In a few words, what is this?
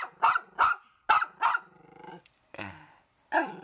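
dog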